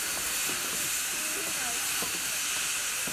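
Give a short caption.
Western Maryland No. 734, a 2-8-0 steam locomotive, venting steam from the top of its boiler with a loud, steady hiss.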